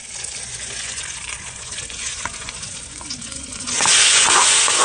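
Hot oil with mustard seeds, shallots and curry leaves sizzling and crackling in a small pan. About four seconds in it turns to a much louder hiss with a few sharp clicks as the tempering is poured onto the cooked cowpeas and plantain, then fades as it is stirred in.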